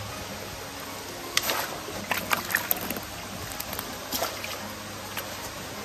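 Water running and trickling steadily over a low steady hum, with a few sharp splashes around two seconds in and another just past four seconds.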